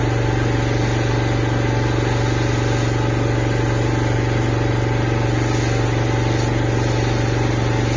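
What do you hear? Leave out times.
A pressure washer's engine running steadily with a strong low hum while a flat surface cleaner works the roof tiles.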